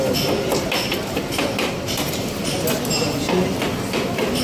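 Two metal spatulas chopping chocolate into an ice cream base on a steel cold plate, striking the metal in sharp, irregular clacks about two to three times a second.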